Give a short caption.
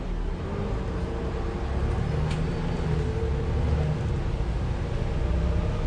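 Volvo B7TL double-decker bus heard from inside, running with a heavy low rumble and the engine cooling fan's hoover-like whine.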